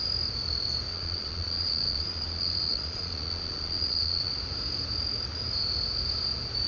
Soundscapes > Urban
Jackwald's Sounds (Series I) - Soundscapes, Urban, Evening Cricket Ambience (Looped) General evening urban cricket ambience, edited to loop. This sound is useful as background noise for nighttime scenes. This was recorded while I was out for a walk around 07:00 PM near the cabins at Camp Twin Lakes Rutledge, GA on October 17th, 2025.